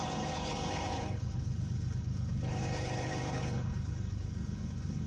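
BNSF diesel locomotive's multi-chime air horn sounding two blasts: one running into the first second and stopping, then a shorter blast around the middle. It is heard from inside a car pacing the train, over a steady low rumble of road and engine noise.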